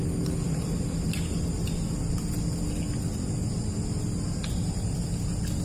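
Steady high-pitched chorus of crickets with a low hum underneath, broken by a few faint sharp clicks.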